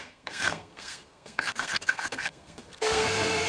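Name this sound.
woodworking tools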